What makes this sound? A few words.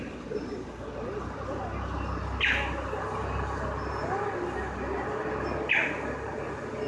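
bird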